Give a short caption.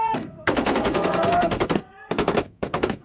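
Automatic gunfire in long, rapid bursts broken by short pauses.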